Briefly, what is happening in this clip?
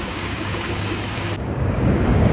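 Small waves washing up on a sandy beach, with wind on the microphone.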